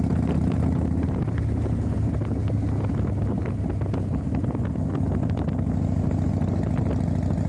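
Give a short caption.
Motorcycle engine running as it is ridden, heard from the pillion seat.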